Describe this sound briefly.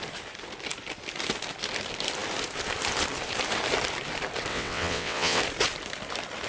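Brown kraft packing paper crinkling and rustling as a box is slid out of its shipping package and pulled about.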